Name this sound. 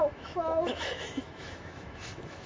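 child voice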